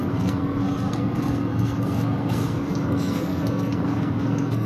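Steady low hum with faint, scattered soft ticks over it.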